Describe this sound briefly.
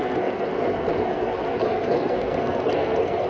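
O gauge model freight cars rolling past on three-rail track.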